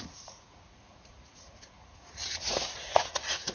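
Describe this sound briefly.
Paperback book handled and its page turned.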